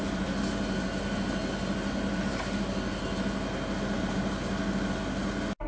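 Steady mechanical hum with a low held drone. It cuts off suddenly near the end, and a tune starts.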